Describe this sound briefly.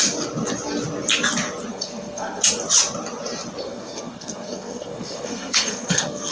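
Crunching and chewing of raw apple slices, close to the microphone.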